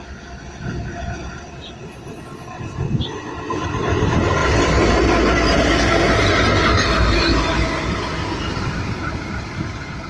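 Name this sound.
locomotive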